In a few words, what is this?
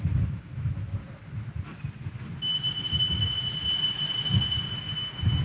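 rumble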